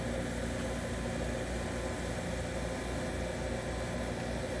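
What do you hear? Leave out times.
Asphalt roller's diesel engine running steadily.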